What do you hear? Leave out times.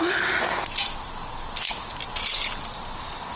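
Sharp clicks and wooden clacks.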